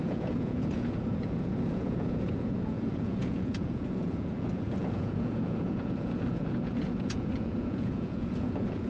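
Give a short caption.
Ram pickup truck driving along a dirt track, heard from inside the cab: a steady rumble of engine and tyre noise with scattered small knocks and rattles.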